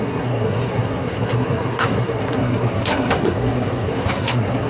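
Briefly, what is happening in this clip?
Irregular sharp clicks and snips of small metal flush cutters worked against the edge of an iPad logic board, over a steady background hum.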